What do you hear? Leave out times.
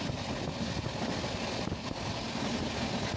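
Express passenger train running at speed, heard from a window seat inside the coach: a steady rumble and rush of wheels on rail, with occasional clicks from rail joints.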